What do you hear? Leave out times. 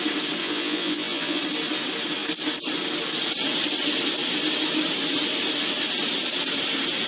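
Shower running.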